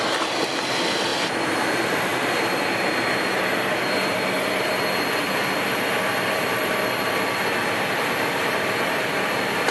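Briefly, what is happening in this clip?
Steady cockpit noise of an Embraer Phenom 100 in flight: a constant rush of airflow over the airframe mixed with the hum of its twin Pratt & Whitney PW617F turbofans.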